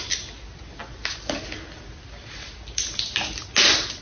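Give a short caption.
Fingers picking and peeling at the plastic tear strip on a small squeeze bottle's cap: scattered faint crinkles and clicks at irregular intervals.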